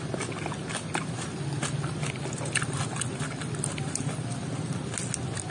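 Close-up chewing and biting of food, with many faint wet clicks and one sharper click about five seconds in.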